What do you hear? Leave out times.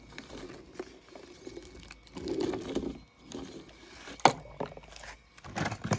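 Small die-cast toy car rolled back and forth over a sheet of paper, its wheels scraping and rattling.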